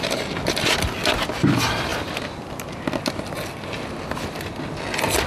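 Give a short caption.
Utility knife cutting through flexible rubber-like flashing membrane, with its paper backing crinkling. The sound is faint.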